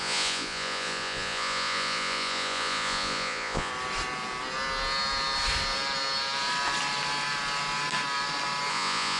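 Honeybees buzzing in a steady hum, stirred up by the varroa fumigation of their hive. Two short sharp clicks, about four and eight seconds in.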